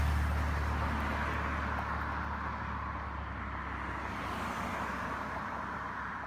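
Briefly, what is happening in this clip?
Road traffic.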